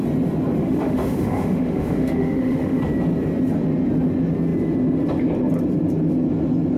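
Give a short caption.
Inside a Kanto Railway Joso Line diesel railcar, the engine drones steadily as the train runs into a station and slows to a stop.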